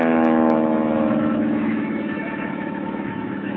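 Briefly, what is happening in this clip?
Aerobatic airplane's engine droning through a manoeuvre.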